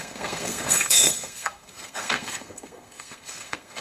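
Plastic packaging rustling and crinkling as it is pulled off a plastic truck grille, with the sharpest crinkle about a second in.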